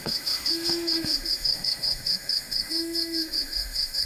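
Crickets chirping at night in a fast, even pulse of about five or six chirps a second. Short low calls of about half a second each come in three times.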